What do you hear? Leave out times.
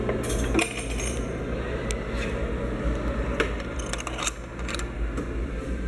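Pressed-coin (penny press) machine running.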